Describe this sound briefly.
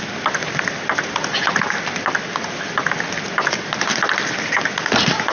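Table tennis rally.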